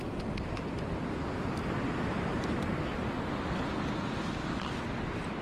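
Surf washing up the beach: a steady rush of a wave's wash over the sand, mixed with wind on the microphone.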